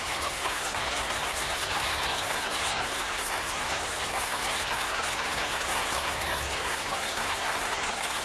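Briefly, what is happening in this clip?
Steady rain falling.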